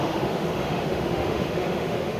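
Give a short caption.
Jet aircraft passing over and receding, its engine noise slowly fading away.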